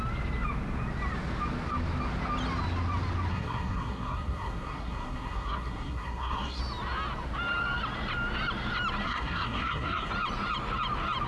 Soundscapes > Nature
Street. Morning. Birds. Cars. Ambient
Morning, Birds, Street, Cars, Ambient